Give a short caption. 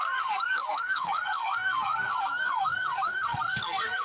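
Police car sirens.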